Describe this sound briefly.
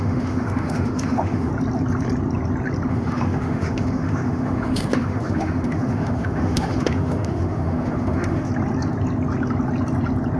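Fisher 55 12-volt electric trolling motor running under the boat with a steady hum over the wash of its propeller and the water along the hull.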